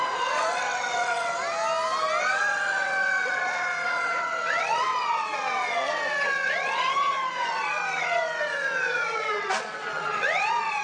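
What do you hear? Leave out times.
Several fire-apparatus sirens sounding at once.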